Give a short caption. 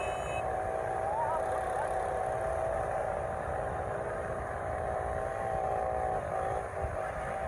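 Several small motorcycle engines running at steady high revs as riders hold wheelies, with voices calling out over them.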